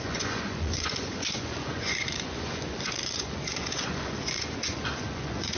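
Small kitchen knife peeling a raw potato by hand: a series of faint, short scraping strokes at irregular intervals as the blade cuts away the skin.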